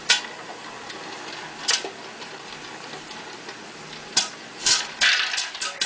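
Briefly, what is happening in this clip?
Popcorn popper with a clear dome lid popping corn.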